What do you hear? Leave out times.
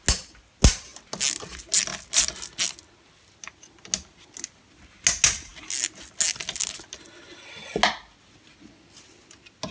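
Hand tools working on a Bosch alternator's housing screws: sharp metallic clicks and knocks with short bursts of scraping and rattling, separated by quiet pauses.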